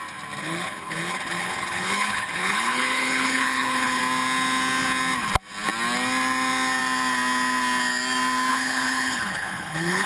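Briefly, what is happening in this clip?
Snowmobile engine heard from the rider's seat, revved up and down in quick repeated throttle blips.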